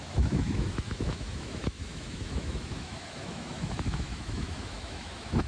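Waterfall pouring onto rocks and the stream below: a steady rush of falling water, with wind gusting on the microphone and a few sharp clicks.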